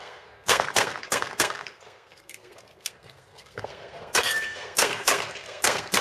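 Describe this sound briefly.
Semi-automatic pistol fired in quick strings of shots, in several groups separated by short pauses, with steel plate targets clanging when hit.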